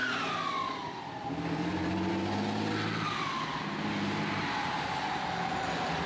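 Mercedes-Benz 1618 dump truck's turbo-diesel engine pulling away and revving through the gears. A 'pente' whistle fitted in the turbo gives a falling whistle three times: a strong one at the start, one about two and a half seconds in, and a long one near the end.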